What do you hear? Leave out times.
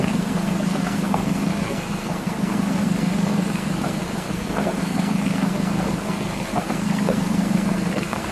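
Ambient sound aboard a small fishing boat at sea.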